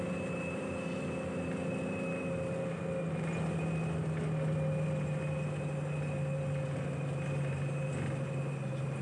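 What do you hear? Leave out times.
Bus engine heard from inside the passenger cabin while under way.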